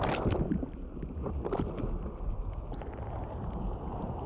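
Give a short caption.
Whitewater surf rushing and splashing along a paddleboard at deck level.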